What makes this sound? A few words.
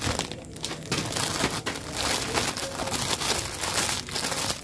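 plastic packaging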